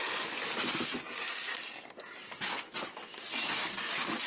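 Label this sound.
packaging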